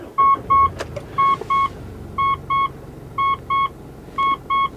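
Mitsubishi Shogun's dashboard warning chime: steady double beeps, one pair about every second.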